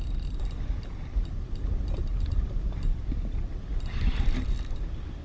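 Wind buffeting the microphone as a steady low rumble, over choppy water slapping and washing around a jet ski.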